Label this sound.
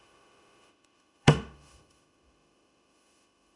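thump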